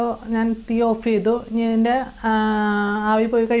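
Speech only: a voice talking, with one word drawn out and held for about a second in the middle.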